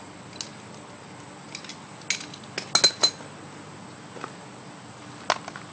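A few scattered light metallic clinks of tools or small hardware being handled: one about half a second in, a quick cluster of three a little past the middle, and one more near the end.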